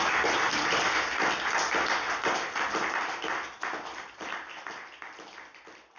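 Audience applauding, dense clapping that thins out and fades away near the end.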